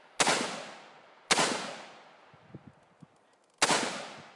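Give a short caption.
Rifle firing four shots.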